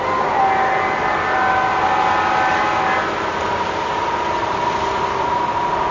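Horn of a G-scale model diesel locomotive sounding a held chord of several notes for about two and a half seconds, then a single steady high tone, over the running noise of the train.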